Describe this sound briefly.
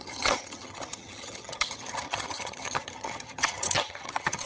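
Thin clear plastic clamshell packaging of a mini-helmet set being handled and pried open: crinkling plastic with several sharp snaps and clicks.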